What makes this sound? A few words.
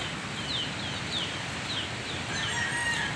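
bird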